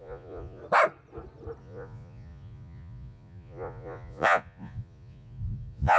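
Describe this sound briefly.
A corgi puppy barking.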